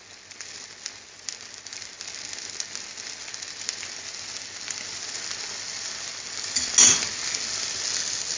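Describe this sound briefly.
A thin layer of beaten egg sizzling in oil in a nonstick frying pan.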